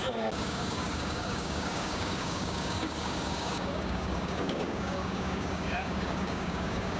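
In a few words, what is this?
vehicle engine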